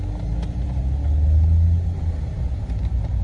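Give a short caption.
Car engine running, heard from inside the cabin of a Honda.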